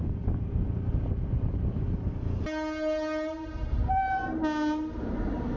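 Steady low rumble of a vehicle on the road, with a horn honking for about a second roughly two and a half seconds in. Two shorter honks follow at different pitches, one higher and one lower.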